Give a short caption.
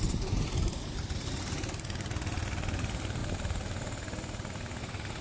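Small go-kart engines running as several karts lap the track, a steady mechanical drone.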